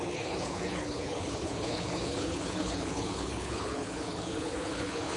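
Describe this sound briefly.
A field of 410 winged sprint cars racing on a dirt oval, their methanol-fuelled 410 cubic-inch V8s running at high revs in a continuous drone that swells and fades as the pack circles the track.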